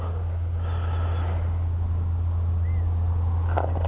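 Kawasaki KLR650's single-cylinder engine running steadily with an even low drone.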